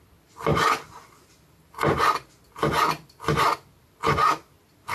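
Chef's knife cutting canned pineapple into small cubes on a plastic cutting board: six short cuts, a little under a second apart, each ending against the board.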